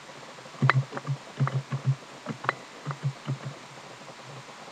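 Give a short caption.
Computer keyboard being typed on: irregular runs of key taps, each a short click with a dull low thump, with brief pauses between the runs.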